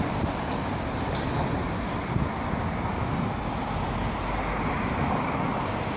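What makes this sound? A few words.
car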